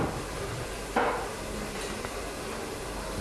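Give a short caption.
A few short knocks of a plastic tray and utensils on a steel kitchen counter, over a steady hiss.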